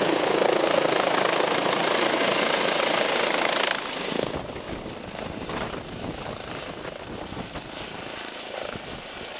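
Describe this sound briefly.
Eurocopter EC135 twin-turbine rescue helicopter with a Fenestron tail rotor, flying in close and hovering low over snow.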